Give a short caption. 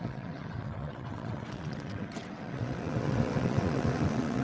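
Suzuki outboard motor driving a fishing boat across the lake, with wind and water rushing past.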